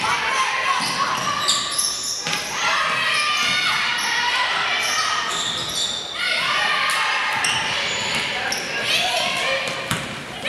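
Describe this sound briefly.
Basketball dribbling and bouncing on a hardwood gym floor, with players' and spectators' voices and calls echoing in the large gym.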